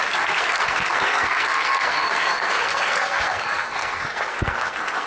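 Audience applauding: a dense patter of clapping that eases off a little toward the end, with one low thump about four and a half seconds in.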